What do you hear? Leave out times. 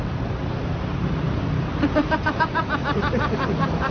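Steady street traffic noise.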